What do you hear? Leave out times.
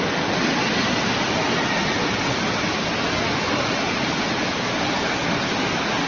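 Floodwater rushing down a street in a fast, churning torrent: a steady, loud wash of moving water.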